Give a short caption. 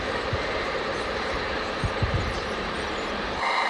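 Electric motors and gearboxes of RC model construction vehicles whining steadily.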